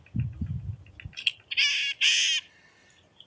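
White-breasted nuthatch being handled for banding, giving two loud, harsh nasal calls about one and a half seconds in, after a run of faint short notes.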